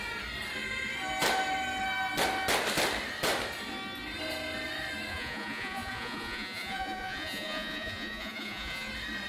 Shuntian Rd., 大甲區順天里 - temple fair
temple fair, Dajia Matsu Pilgrimage Procession, Fireworks and firecrackers
Dajia District, Taichung City, Taiwan